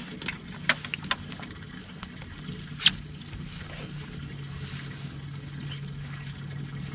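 Boat motor running with a steady low hum. Several sharp clicks and knocks sound over it, the loudest about three seconds in.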